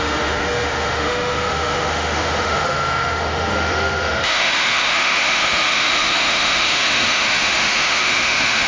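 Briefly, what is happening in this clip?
Westinghouse J34 turbojet running steadily at part throttle on a pontoon boat, with a high whine over the jet noise.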